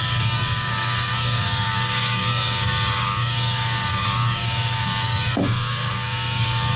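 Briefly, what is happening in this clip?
Braun All-in-One Series 5 trimmer running steadily against the scalp, buzzing as it cuts head hair.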